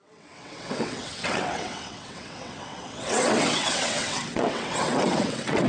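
Radio-controlled monster truck driving and jumping ramps: its motor and tyres run louder from about three seconds in, with several sharp knocks as it hits the ramps and lands.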